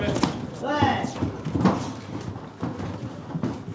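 Kickboxing bout in the ring: scattered thuds of gloved strikes and feet on the canvas, with a shouted voice about half a second in.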